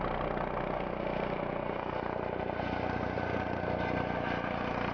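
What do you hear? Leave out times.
Helicopter rotor and turbine sound: first a helicopter running close by on the ground.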